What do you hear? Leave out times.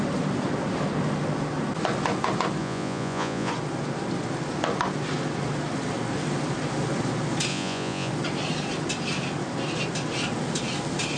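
Dosa batter being spread and rubbed across a hot griddle with a small bowl and cloth: scraping and sizzling over a steady low hum.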